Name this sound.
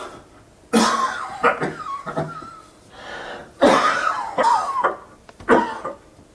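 cough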